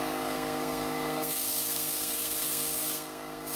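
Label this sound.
spray gun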